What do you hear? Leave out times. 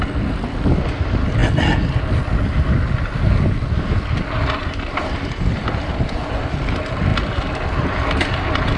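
Wind rushing over the microphone of a mountain bike's ride camera on a dirt trail, over steady rolling tyre and drivetrain noise.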